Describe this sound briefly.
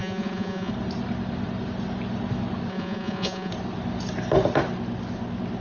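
Steady low hum.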